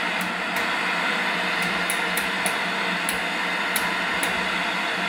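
Philco Ford B268 television's speaker giving out steady loud static hiss from an untuned signal, over a steady low hum, with scattered sharp clicks.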